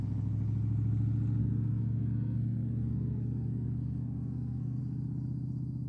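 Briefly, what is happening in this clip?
Cammed 5.3-litre V8 of a 2006 GMC Sierra pickup with long-tube headers, pulling away and accelerating.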